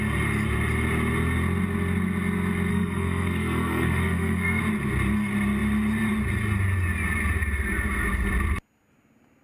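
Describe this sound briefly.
Kawasaki Brute Force ATV engine running at steady revs while the quad drives along, picked up by a camera mounted on its front.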